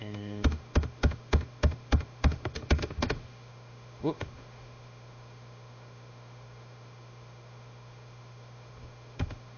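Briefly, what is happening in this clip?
Computer keyboard being typed on.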